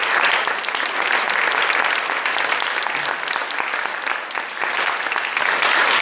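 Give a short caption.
Audience applauding.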